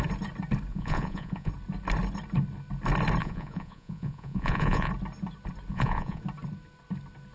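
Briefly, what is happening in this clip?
Engine of a radio-controlled scale Piper Cub tow plane: a few short, irregular noises.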